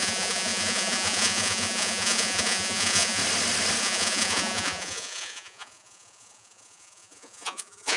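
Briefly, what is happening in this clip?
Ford truck engine idling.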